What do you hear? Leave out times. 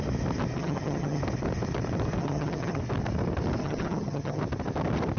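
Yamaha 150 outboard motor running steadily while the boat is under way, with wind buffeting the microphone and water rushing in the wake.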